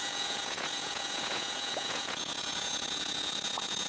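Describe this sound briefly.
CH-47F Chinook helicopter's twin turbine engines giving a steady high-pitched whine, with a few faint clicks and no clear rotor beat.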